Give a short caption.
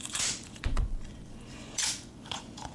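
Seafood shells cracking and snapping as they are peeled apart by hand, close to the microphone: several sharp cracks.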